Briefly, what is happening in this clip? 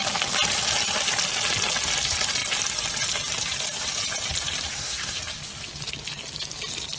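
Melted cheese topping of a casserole sizzling in its hot baking dish just out of the oven, a steady hiss full of fine crackles that slowly fades.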